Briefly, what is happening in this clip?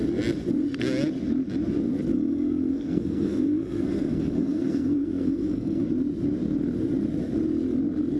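Dirt bike engine run hard in an off-road race, heard close up from the rider's own bike: it comes in suddenly, revs rise and fall as it shifts through the gears.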